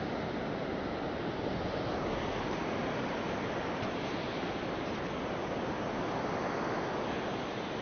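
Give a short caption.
Steady wash of ocean surf.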